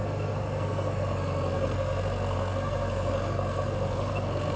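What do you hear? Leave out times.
Diesel tractor engine running steadily.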